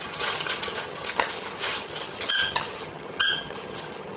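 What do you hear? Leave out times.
Cavalier King Charles Spaniel puppies at play.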